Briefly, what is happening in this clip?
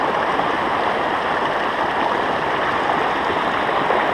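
Fast river current rushing over and around rocks, a steady, unbroken rush of water; the river is running high and fast after heavy rain.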